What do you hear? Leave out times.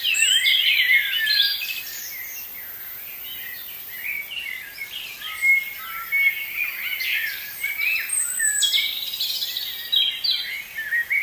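Several birds chirping and calling at once, a dense chatter of short, quick notes that comes in busy spells with brief lulls, over a steady high-pitched hiss.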